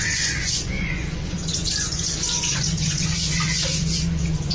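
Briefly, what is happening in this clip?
Water running and splashing while green bamboo tubes are scrubbed by hand, rapid rubbing strokes over the flow, with a low steady hum underneath.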